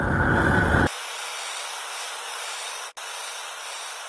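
Handheld gas torch flame running over sausage skins. For about the first second it is loud with a low rumble, then it changes to a thinner, steadier hiss. There is a brief dropout about three seconds in.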